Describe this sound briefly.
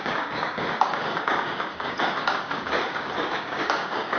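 Table tennis multi-ball feeding. Celluloid-type ping-pong balls are struck in quick succession with a light, hard feeding racket, each one clicking off the blade and bouncing on the table.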